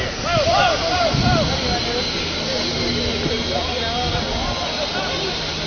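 Many voices shouting short overlapping calls during open rugby play, over a steady rushing hiss that swells through the middle.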